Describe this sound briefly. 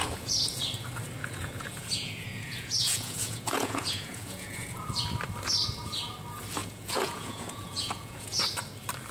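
Birds chirping repeatedly in short high notes, over scattered crunches and scrapes of coarse, chunky potting mix being scooped and pressed into a plastic pot.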